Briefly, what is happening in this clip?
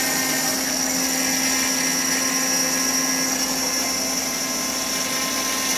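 6040 CNC router's spindle turning a single-flute carbide end mill at 15,000 RPM as it mills through bronze cymbal sheet, a steady high whine over a constant hum from the cut. The cut runs at a gentler 25 inches a minute and 15 thou deep, and does not sound too aggressive.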